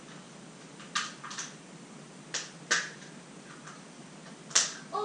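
About five sharp clicks of plastic Easter egg halves being handled and snapped open, spread out with pauses between. In the last moment a child's voice holds a short note.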